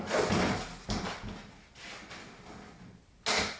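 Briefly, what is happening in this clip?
Knocks and clunks of a rack section being set on top of another and shifted into place.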